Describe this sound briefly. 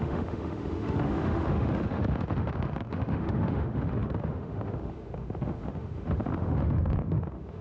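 Motorcycle engine running at a steady speed while riding, with wind buffeting the microphone.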